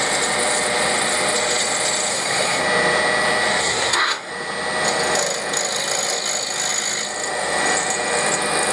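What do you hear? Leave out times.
Milling machine spindle turning a twist drill as it cuts down through a cast steel part, a steady scraping grind of the bit in the metal over the machine's running hum.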